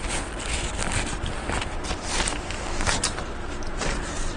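King crab legs being eaten close to the microphone: an irregular run of small crackles and clicks from the shells and chewing.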